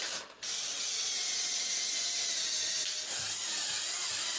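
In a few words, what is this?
toy motor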